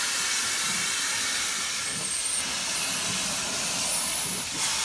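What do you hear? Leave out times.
Steam hissing loudly from the open cylinder drain cocks of SNCF 140 C 38, a 2-8-0 steam locomotive, as it starts away.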